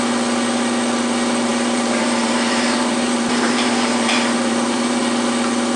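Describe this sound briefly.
Steady electric hum of a portable esthetic vacuum-suction unit's pump, run at a low suction setting for lymphatic drainage.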